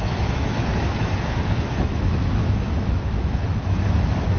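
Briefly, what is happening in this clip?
Freight train cars rolling past.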